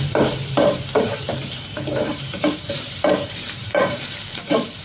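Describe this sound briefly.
A few light knocks of handling at the pan.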